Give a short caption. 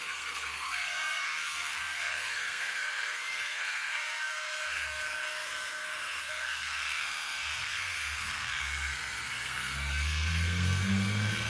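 Small handheld electric shaver buzzing steadily as it is run over several days' stubble on the chin and neck.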